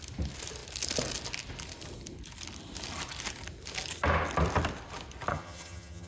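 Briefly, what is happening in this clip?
Clear plastic film wrapped around a motorcycle headlight crinkling as it is handled.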